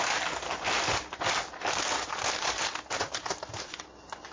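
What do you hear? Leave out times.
Plastic bags crinkling and rustling as a plastic-wrapped bundle is pushed into a plastic carrier bag and folded up, in quick irregular crackles.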